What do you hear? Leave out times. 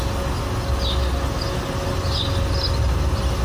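Trackside outdoor ambience as a train approaches from far off: a steady low rumble and a faint steady hum, with small birds chirping in short calls many times over.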